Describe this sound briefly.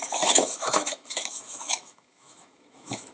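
Bone folder scraping along the folds of cardstock as they are creased, with the card rustling as it is handled, in several bursts of strokes with short pauses between.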